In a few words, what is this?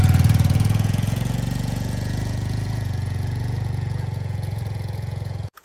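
engine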